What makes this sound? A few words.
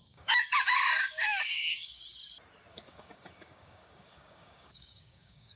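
rooster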